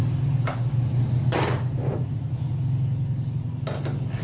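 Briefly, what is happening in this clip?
A steady low engine hum that swells and eases, with sharp metallic clinks of hand tools against the pickup's tailgate hinge hardware, several times.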